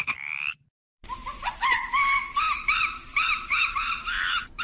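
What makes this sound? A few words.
frog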